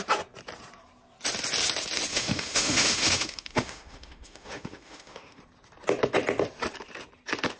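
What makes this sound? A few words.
plastic bag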